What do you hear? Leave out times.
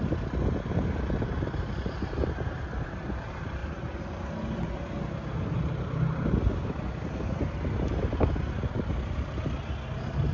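Wind noise on the microphone outdoors, an uneven low rumble with no distinct machine running.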